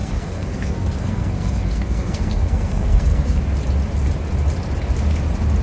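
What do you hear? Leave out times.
A thin trickle of water falling from a drainage pipe onto a rock and splashing into a shallow pool: a steady patter with many small drip-like splashes. A low rumble runs underneath.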